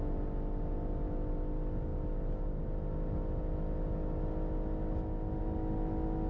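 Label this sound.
car engine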